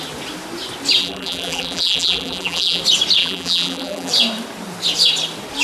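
Small birds chirping: short, high chirps repeated every half second or so, often in quick runs of two or three.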